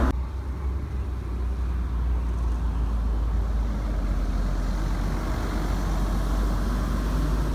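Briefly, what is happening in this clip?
Large intercity buses driving past on a wet highway: a deep engine rumble with tyre hiss from the wet road.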